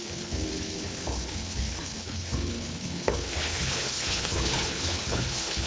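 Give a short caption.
Beaten eggs sizzling in a hot oiled wok with kimchi, mushroom and scallion, being stirred with a wooden spoon.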